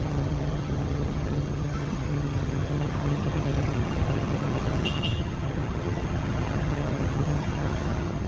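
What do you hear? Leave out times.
Steady road traffic noise from passing cars and trucks, mixed with wind rushing over the helmet-mounted GoPro Hero 4 Session's microphone as the bike moves.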